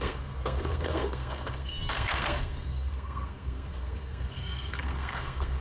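Plastic toy vehicles being handled and knocked together: a series of short knocks and clatters, the loudest a little over two seconds in, over a steady low hum.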